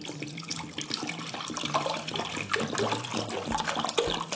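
Water poured in a stream from a plastic bottle into a bamboo bowl, splashing steadily and growing a little louder as the bowl fills.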